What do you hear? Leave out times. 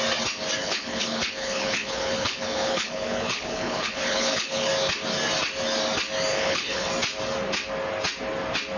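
Hand hammer forging a red-hot leaf-spring steel knife blade on an anvil.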